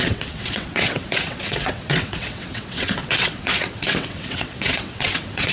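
A deck of oracle cards shuffled by hand: a faint run of short, irregular card flicks and snaps, about three a second.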